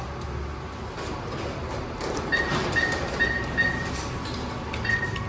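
Self-service card-issuing kiosk beeping: four short, evenly spaced high beeps about two and a half seconds in, and one more near the end, over a low steady rumble.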